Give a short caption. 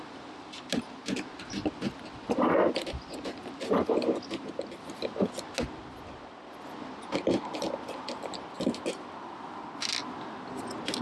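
A screwdriver with a T10 security Torx bit undoing the small screws on a car rear wiper motor's metal cover, making scattered small clicks, clinks and scrapes of metal on metal, with a few louder knocks.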